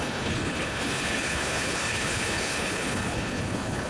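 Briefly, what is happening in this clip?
Boeing 747-400 Dreamlifter's four jet engines at takeoff power: a steady rushing engine noise with a faint high whine, fading gradually as the aircraft climbs away.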